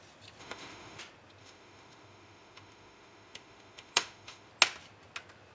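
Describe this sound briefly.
Plastic snap clips of a Lenovo ThinkPad Helix's back cover clicking loose as a pry tool is worked along the seam. The sharp clicks come at irregular intervals, a few of them louder snaps, with near quiet between.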